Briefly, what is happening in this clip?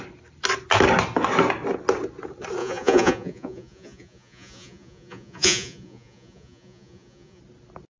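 Trigger misting spray bottle spraying 6% hydrogen peroxide onto a comic book's back cover.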